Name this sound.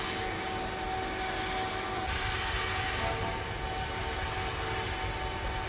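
engine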